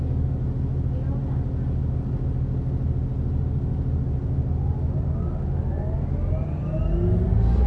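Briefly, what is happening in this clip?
Inside a 2009 Orion VII NG diesel-electric hybrid bus (Cummins ISB engine, BAE Systems HybriDrive): a steady low drone of the running drivetrain and air conditioning.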